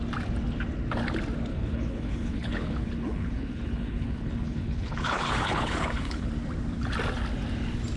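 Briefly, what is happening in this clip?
Waterside ambience.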